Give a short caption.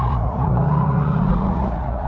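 Chevrolet Camaro convertible's engine held high in the revs while the car drifts in donuts, its rear tyres squealing.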